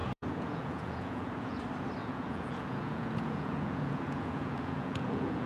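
Steady outdoor background noise with a low hum, broken by a brief dropout near the start.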